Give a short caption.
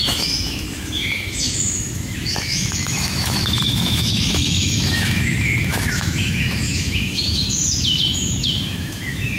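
Woodland ambience: songbirds calling and singing over a steady low rumble.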